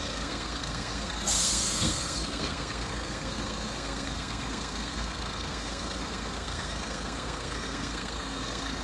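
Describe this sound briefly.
Heavy diesel dump truck engine running steadily.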